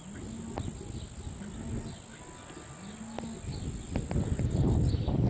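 Insects buzzing in a steady high drone, with a few sharp clicks and a louder low rushing noise near the end.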